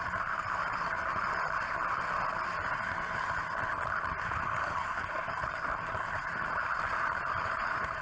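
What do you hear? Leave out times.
Märklin H0 model train running along the track, heard from the car carrying the camera: a steady whirring with frequent small clicks.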